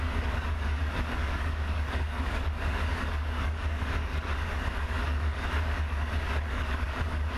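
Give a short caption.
Car driving on an open road, heard from a hood-mounted camera: a steady low rumble with road and wind noise.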